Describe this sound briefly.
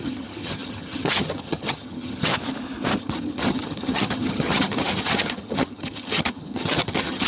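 Irregular sharp clicks and crackles right at the microphone of a handheld camera carried on a walk in light rain.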